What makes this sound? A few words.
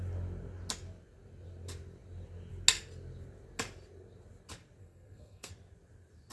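hoe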